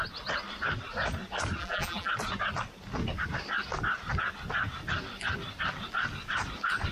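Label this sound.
dog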